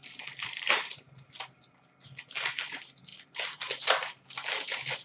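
Crinkling and tearing of a foil trading-card pack wrapper being ripped open and handled, in a series of irregular crackling bursts.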